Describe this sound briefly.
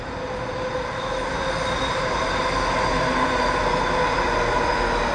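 SkyTrain metro car, a linear-induction-motor train, passing on the elevated guideway.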